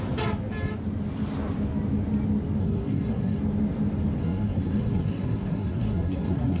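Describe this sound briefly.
Steady engine and road noise heard from inside a moving vehicle, with a strong low drone.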